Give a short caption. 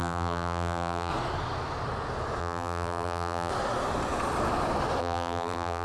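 Motorcade SUVs and police cars driving past on a rain-wet street.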